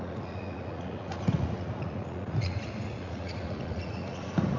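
Badminton rally sounds on an indoor wooden court: two sharp smacks with a low thump, about three seconds apart, and a few short high squeaks, over a steady hum of hall noise.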